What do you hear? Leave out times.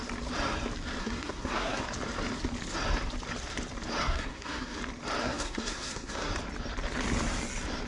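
A 2017 Kona Honzo hardtail mountain bike rolling fast over a dirt trail: steady tyre and trail noise with frequent knocks and rattles from the bike as it runs over bumps.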